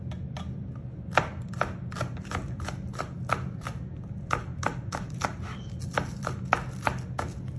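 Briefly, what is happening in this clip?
Kitchen knife chopping green onions on a plastic cutting board.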